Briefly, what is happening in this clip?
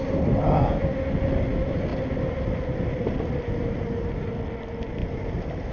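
Electric bike's assist motor whining at a steady pitch while the bike is ridden, with wind buffeting the microphone.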